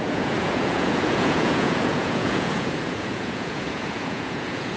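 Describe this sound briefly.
Wind blowing through grass and a bare tree.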